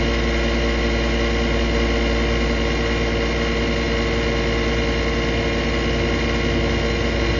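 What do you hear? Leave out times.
Steady hum of a window-type air conditioner running, made of several steady tones.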